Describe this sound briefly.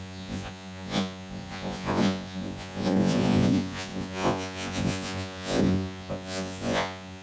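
A small metal hand tool scraping and rasping along the dried seam of a molded layered-paper (papier-mâché) head, smoothing the edges, in short, irregular strokes.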